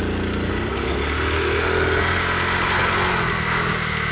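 Honda C90's small single-cylinder four-stroke engine running steadily while the motorcycle rides along. The engine note eases off near the end as it slows.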